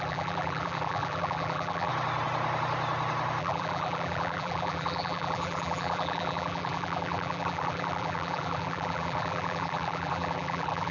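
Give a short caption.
A truck engine running steadily as a constant low drone.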